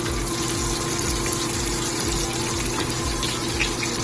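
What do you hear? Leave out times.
Breaded chicken tenders pan-frying in hot oil: a steady sizzle, with a few light clicks of metal tongs as the pieces are turned.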